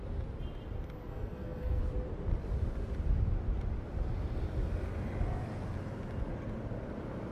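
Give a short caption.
Road traffic at a city junction: engines and tyres of passing cars and buses.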